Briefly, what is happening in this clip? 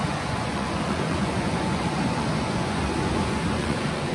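Istobal M'NEX 22 rollover car wash's dryer blowers running, a steady rush of air with a faint high whine.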